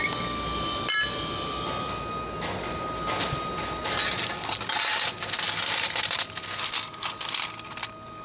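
Hard silvery-grey metal lumps clinking and clattering as gloved hands handle them, with two sharp ringing metallic clinks about a second apart near the start and a busier stretch of irregular clatter in the middle. A steady high factory hum runs under it.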